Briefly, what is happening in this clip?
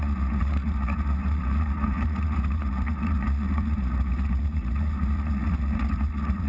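Steady rumble of wind on a bike-mounted action camera's microphone mixed with mountain bike tyres rolling over a wet path, with a few sharp clicks from bumps.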